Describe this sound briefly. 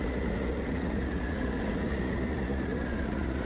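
Electric drive motor and drivetrain of a Donkey Car autonomous RC car, heard from a camera mounted on the car as it drives over carpet. A loud, steady rumble of vibration and wheel noise runs under a faint motor whine that rises and falls as the car speeds up and slows.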